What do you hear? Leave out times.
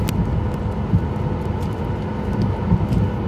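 Cabin noise inside a Boeing 737 MAX taxiing after landing: a steady rumble from the engines at idle and the wheels rolling on the taxiway, with a steady hum.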